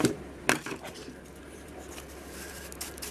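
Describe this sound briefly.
A hand tool scraping and rasping in quick strokes, digging the crumbly chipboard core out of a damaged spot in a laminate kitchen countertop to clear the hole for filling.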